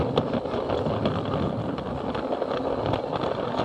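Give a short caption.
Plarail toy train carrying a camera car, running on plastic track: the small battery motor hums and the wheels rattle and click over the rail joints.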